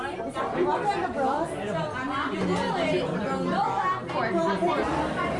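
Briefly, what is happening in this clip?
Overlapping chatter of many voices in a busy restaurant, no single speaker standing out.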